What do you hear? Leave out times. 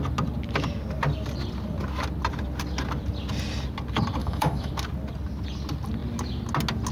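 Flat-blade screwdriver prying and scraping at the plastic locking catches of a washing machine's control-board housing, with plastic clicks and snaps as the catches give.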